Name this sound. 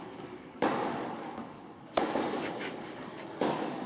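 tennis ball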